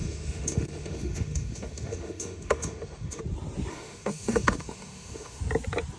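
Irregular light taps and clicks over a low rumble: a bottle and horse running boots being handled as OxiClean powder is sprinkled on.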